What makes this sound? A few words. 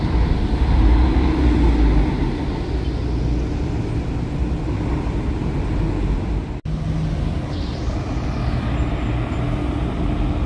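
bus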